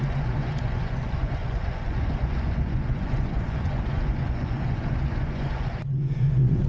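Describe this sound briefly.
Steady wind buffeting the microphone and road noise from a bicycle riding along.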